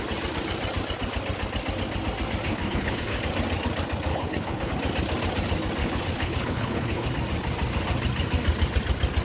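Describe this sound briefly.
Công nông farm truck's single-cylinder horizontal diesel engine chugging with a steady rapid beat as it pulls a load of bricks.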